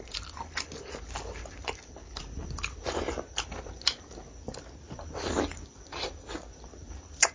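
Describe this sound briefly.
Close-miked eating: a person chewing and biting mouthfuls of rice and mutton curry eaten by hand, with many sharp mouth clicks throughout. A faint steady high-pitched tone runs underneath.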